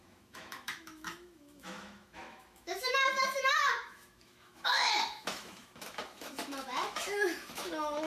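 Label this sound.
child voice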